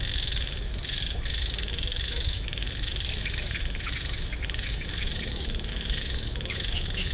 Tambon Hang Dong, Amphoe Hot, Chang Wat Chiang Mai, Thailand - Mehr Klapperfroschatmo Chom Thong bei Puh Anna
More clattering frogs and birds at the pond and rice field in front of Puh Annas most beautiful guesthouse, very peaceful and lively at the same time.